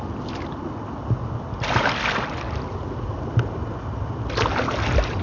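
A large hooked pike thrashing at the surface, splashing and sloshing in two loud bursts, about one and a half seconds in and again about four and a half seconds in, over a steady low rumble.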